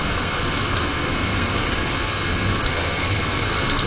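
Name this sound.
computer mouse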